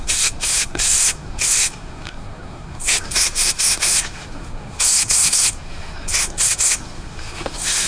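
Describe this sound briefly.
Aerosol spray-paint can being sprayed in a rapid series of short spurts.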